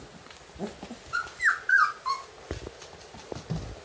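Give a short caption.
Three-week-old puppies play-wrestling.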